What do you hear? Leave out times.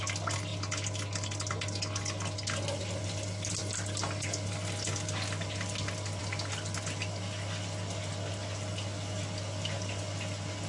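Sparge water pumped through a tube, splashing off a spoon deflector onto the grain bed in a mash bag: a steady splashing trickle during the sparge of an all-grain brew. A steady low hum runs underneath.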